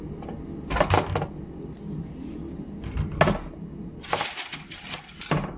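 Skewers and food clinking and knocking against a metal tray as meat and vegetables are threaded onto skewers: a pair of sharp clinks about half a second in, then more, with a quick cluster past the middle.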